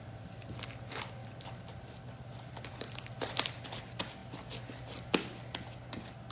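White glue-and-shaving-foam slime being kneaded and squeezed by hand, giving irregular sticky pops and crackles, loudest in the middle of the stretch.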